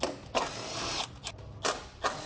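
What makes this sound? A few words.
power driver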